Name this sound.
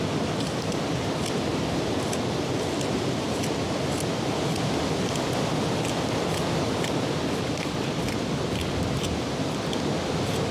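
knife cutting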